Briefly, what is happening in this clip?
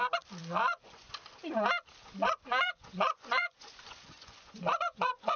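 Canada goose honks and clucks, loud and fast in runs broken by short pauses.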